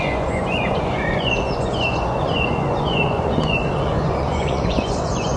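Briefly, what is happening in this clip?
Small birds singing outdoors: runs of quick, repeated high chirps that come and go in clusters, over a steady background rush.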